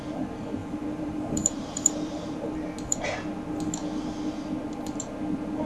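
Computer mouse clicking several times, some clicks in quick pairs, over a steady low hum.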